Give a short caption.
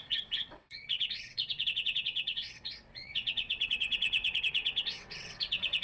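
White-rumped shama singing loudly. It starts with varied whistled phrases that swoop up and down.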